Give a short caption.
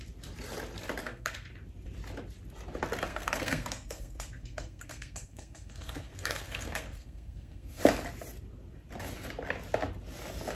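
Kraft paper wrapping rustling and crinkling in irregular bursts as it is handled and pulled down off a potted plant.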